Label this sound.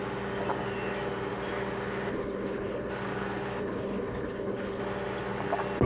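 mug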